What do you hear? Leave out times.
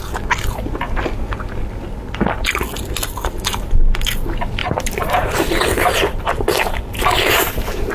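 Close-miked biting and chewing of a lamb-intestine sausage stuffed with meat: crisp bites and wet mouth sounds, repeated irregularly.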